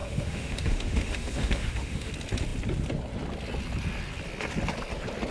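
Mountain bike riding over a narrow rocky trail: tyres crunching on dry leaves and stones, with irregular knocks and rattles from the bike and a low rumble of wind on the microphone.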